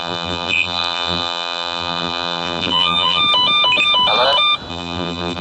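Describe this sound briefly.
Valentine One radar detector sounding its laser alert.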